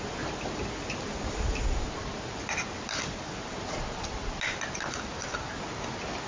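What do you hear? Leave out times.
Scattered sharp clicks from a Jakar Trio three-hole pencil sharpener being handled and eased apart, its cap and shavings container knocking together.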